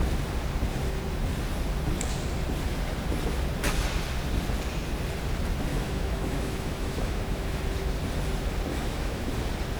Whitby, UK - West Cliff Lift
Going down in the lift ... lavaliers clipped to baseball cap ...
3 September